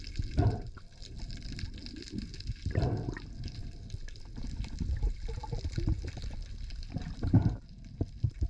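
Sea water sloshing and bubbling, with three louder gushes: about half a second in, about two and a half seconds in, and late on.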